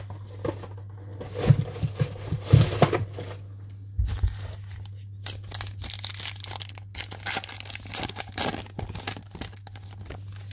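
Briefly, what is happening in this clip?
Crimped wrapper of a baseball card pack being torn open and crinkled by hand: an irregular run of rips and crackles.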